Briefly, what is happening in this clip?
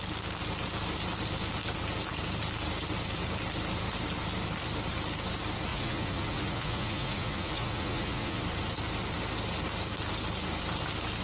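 Potato wedges and sticks frying in shallow oil in a frying pan: a steady sizzling hiss with scattered sharp pops and crackles.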